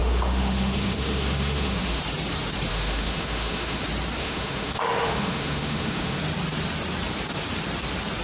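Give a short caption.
Zen temple's wooden clapper struck with a mallet, the call to zazen.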